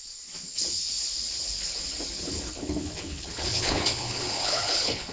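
Steady hiss with a low rumble in the gangway between two passenger coaches of a train standing at a station. It starts suddenly about half a second in, with a high thin whine gliding down at first and a knock about three and a half seconds in, and it cuts off suddenly near the end.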